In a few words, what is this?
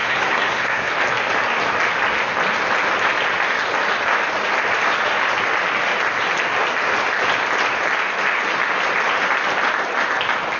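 applause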